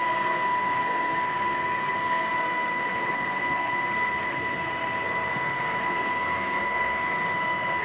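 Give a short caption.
Steady cabin noise inside a low-flying aircraft: an even rushing hiss under a constant high-pitched whine that holds one pitch throughout.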